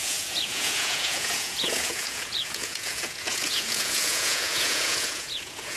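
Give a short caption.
Rustling and crackling of fresh green leaf thatch being handled and pressed onto a bamboo roof frame, in long stretches broken by a few short pauses.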